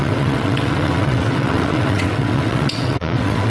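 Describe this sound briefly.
Kitchen extractor fan running with a steady low hum, with scattered faint ticks and crackles over it.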